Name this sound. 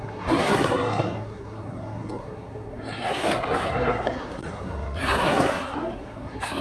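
waves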